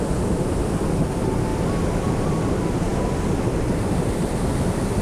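Kodar waterfall on the Juhila river heard up close: a loud, steady rush of falling water.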